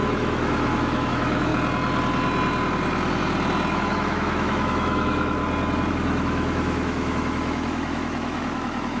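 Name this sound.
tractor engine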